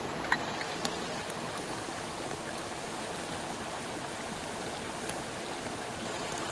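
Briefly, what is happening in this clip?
Mountain stream running with a steady rush of water, and a few sharp clicks scattered through it.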